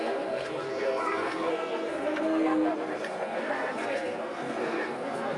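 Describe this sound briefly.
Crowd chatter: many people talking at once in overlapping voices, none standing out.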